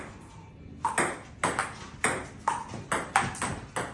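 Table tennis rally: the plastic ball clicks off the table and the paddles in quick alternation, about two to three hits a second, some with a short ringing ping. There is one hit at the start, then a short pause, and the rally gets going about a second in.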